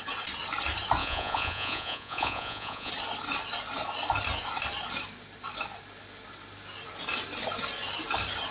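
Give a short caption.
A wire whisk scraping and clinking around a stainless steel saucepan, stirring flour into hot butter and oil as it toasts into a roux. It goes in several stretches broken by short pauses.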